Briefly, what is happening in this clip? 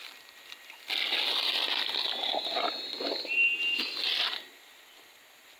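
Tin latex collection cup on a tapped rubber tree being pulled from the bark and handled.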